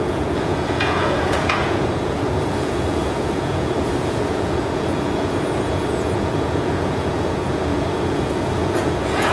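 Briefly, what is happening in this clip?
Steady roar of a glassblowing hot shop's furnace and glory-hole burners, with a few short, sharp clinks scattered through it.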